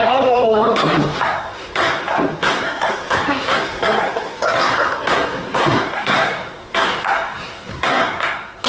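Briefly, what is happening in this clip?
Pool balls clacking on a pool table.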